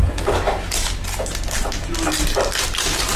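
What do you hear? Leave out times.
Plastic wrappers of sealed trading-card packs and box wrap crinkling and rustling in irregular crackles as the boxes are opened and the packs handled.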